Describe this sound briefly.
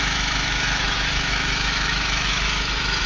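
An engine idling steadily, with an even low pulsing hum that does not change.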